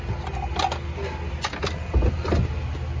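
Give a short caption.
A steady low mechanical hum.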